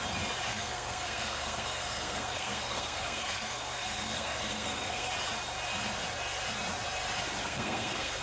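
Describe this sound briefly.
Electric drill with a mixing paddle running steadily in a bucket, mixing grout to a thick paste.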